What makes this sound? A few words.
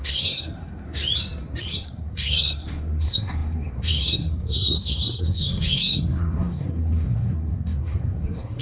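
canary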